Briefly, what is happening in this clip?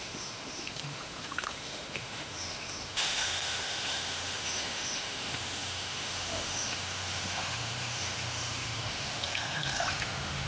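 Water trickling and dripping back into an aluminium bowl as handfuls of soaked, chopped banana are lifted out and squeezed.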